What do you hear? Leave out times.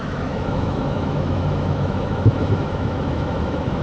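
Steady hum inside a car's cabin as it sits with the engine running.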